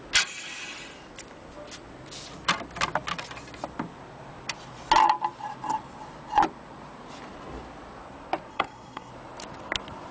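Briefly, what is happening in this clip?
Irregular metallic clicks and knocks from the parts of a Columbia Grafonola table-top gramophone being handled, including its speed regulator lever.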